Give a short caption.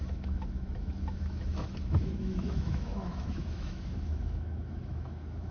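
Subaru Outback driving.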